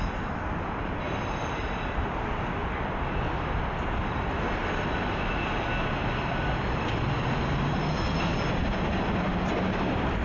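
MBTA Red Line subway train running along the track, its rumble growing louder in the second half, with faint high wheel squeal.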